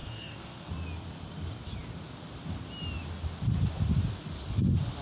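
A bird chirping a few short, falling notes over a steady high-pitched whine, with two loud low rumbles near the end.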